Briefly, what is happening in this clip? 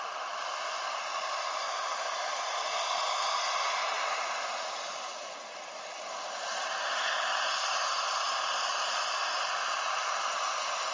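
GP70 turbine and twin intermeshing rotors of a large coaxial K-MAX scale model helicopter, running as a steady high whine and rushing noise while the model flies low and hovers.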